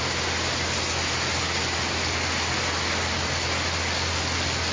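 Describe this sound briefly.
Heavy rain pouring down steadily onto concrete and the yard, a dense even hiss of a downpour.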